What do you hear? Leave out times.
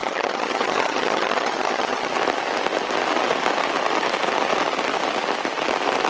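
Heavy rain falling steadily on grass and leafy plants, an even hiss of many drops with no let-up.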